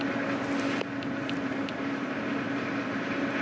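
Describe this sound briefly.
Steady engine drone of a combine harvesting corn in a nearby field, with a constant low hum.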